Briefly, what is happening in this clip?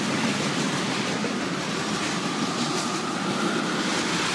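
Freight train of loaded tank cars passing close at speed: a steady rumble and clatter of steel wheels on the rails, right behind the GE diesel locomotives.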